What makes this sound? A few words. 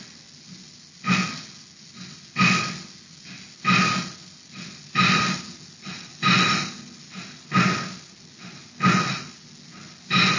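breathing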